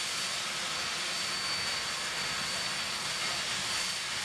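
Handley Page Victor K.2's Rolls-Royce Conway turbofan engines running on the ground. It is a steady, loud rushing noise with a high, even whine over it.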